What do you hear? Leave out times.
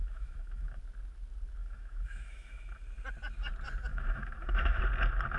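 Wind buffeting a handheld camera's microphone, a steady low rumble.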